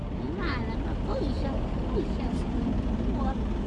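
A vehicle engine running steadily at idle, a continuous low rumble, with faint murmured voices over it.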